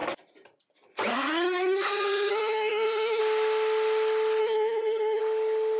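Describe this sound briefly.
Table-mounted electric router starting up with a rising whine and running at steady high speed.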